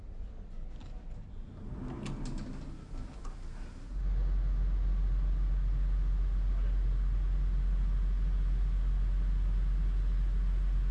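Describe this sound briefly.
A few clicks and knocks over a quiet ship's-interior hum.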